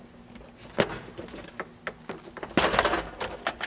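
Plastic trim clips snapping free as an interior plastic trim panel is pulled off: one sharp snap about a second in, then scattered clicks and a burst of plastic rattling and scraping about three seconds in.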